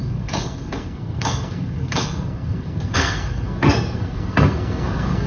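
Irregular light clicks and taps of tools and metal parts being handled on a scooter's rear bracket, with two louder knocks about three and a half and four and a half seconds in.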